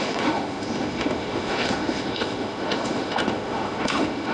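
A person chewing a mouthful of rice and grilled eel, faint and soft, with small clicks. Near the end come a couple of sharper clicks as chopsticks touch the plate.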